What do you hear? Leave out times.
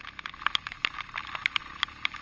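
Dirt bike ridden over a rough, muddy trail: a constant fast clatter of knocks and rattles as the bike jolts over the bumps.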